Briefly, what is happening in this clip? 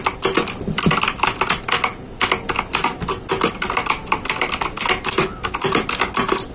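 Fast typing on a Quantum QHM9800 Rapid Strike mechanical keyboard with blue switches.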